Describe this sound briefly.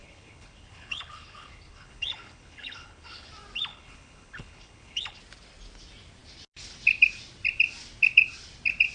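Caged female quail calling.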